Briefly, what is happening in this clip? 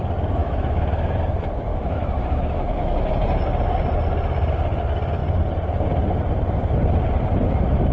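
Kawasaki Versys motorcycle engine running at low speed with a steady low rumble, among the noise of slow surrounding traffic.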